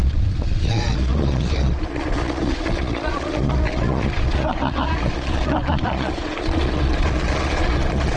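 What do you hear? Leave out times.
Wind buffeting the microphone and tyres rumbling over a gravel and concrete road as a mountain bike coasts fast downhill.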